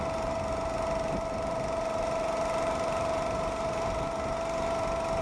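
Small engine of a homemade motorized rail cart running at a steady speed as the cart rolls along the track, with a steady high whine over a rough low rumble.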